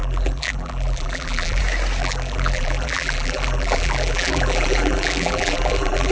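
Mountain bike tyres rolling over a dirt and gravel trail: a steady crunching hiss over a low rumble, the hiss growing fuller from about one and a half seconds in.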